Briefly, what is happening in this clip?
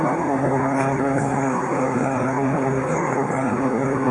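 Orion VII hybrid-electric city bus heard from inside the passenger cabin: the engine and hybrid drive run steadily with a constant high whine over the drone.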